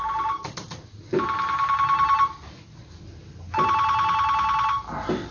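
Telephone ringing three times, each ring a trilling two-tone burst lasting about a second, with short silent gaps between them.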